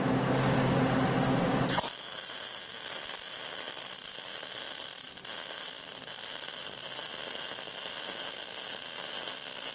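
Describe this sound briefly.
A welding machine hums.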